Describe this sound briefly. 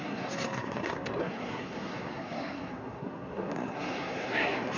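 Small spinning reel clicking in runs of short, sharp ticks as line is reeled in against a fighting fish, over a steady faint background hiss.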